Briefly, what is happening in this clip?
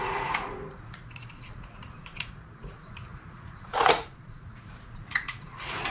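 Milling machine spindle running with a twist drill boring into a steel Morse-taper (MT2) shank, a steady motor whine.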